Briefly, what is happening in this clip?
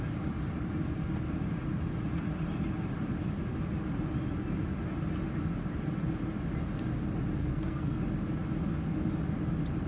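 Steady low rumble of a Boeing 767 airliner's engines and airflow, heard inside the passenger cabin at a window seat while on approach to land.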